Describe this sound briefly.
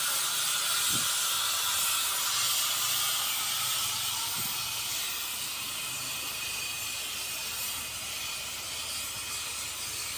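Steam hissing steadily over a low rumble, with a few soft knocks.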